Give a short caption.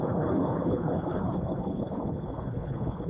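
Jet airliner's engines rumbling as it passes overhead.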